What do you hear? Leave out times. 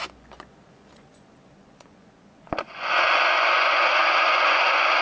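CB radio receivers with squelch off, volume at full and no antenna, hissing with their own receiver noise.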